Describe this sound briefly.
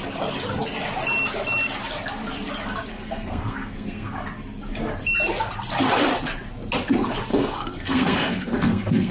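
Water splashing and surging in a tank as a bait boat is pushed back and forth and held in it, the water churned to foam around the hull.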